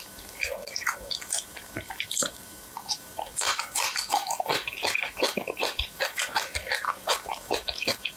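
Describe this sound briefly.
Close-miked crunching and chewing of spicy kimchi, including green onion kimchi.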